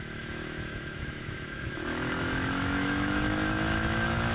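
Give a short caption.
Kawasaki dirt bike engine under way, its pitch climbing and stepping down again with gear changes, over wind rumble on the microphone.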